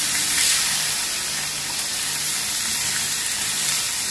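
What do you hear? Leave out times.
Chopped tomatoes, onions and spices sizzling steadily in oil in a cast iron pan as they are stirred with a wooden spatula.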